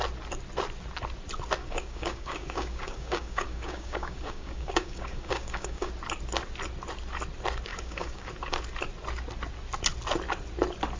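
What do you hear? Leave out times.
Close-miked chewing and biting of braised whole pork trotter (jokbal), a dense run of rapid mouth clicks.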